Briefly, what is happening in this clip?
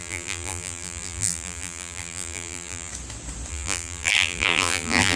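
Scattered clicks and soft taps from handling plastic highlighter pens: caps pulled off and felt tips dabbed into clear slime.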